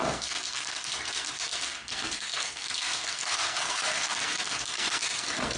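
Plastic packaging crinkling and rustling in the hands as the parts of a slime-making kit are unwrapped, with a few sharper crackles.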